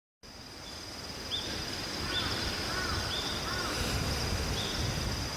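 Countryside ambience fades in after a moment of silence. An insect trill runs steadily and high. Short bird chirps come about four times over a low outdoor rumble.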